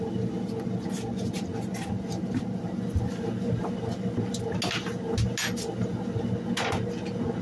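A few faint knocks and clicks, about three in the later half, as household things are handled and set down, over a steady low hum.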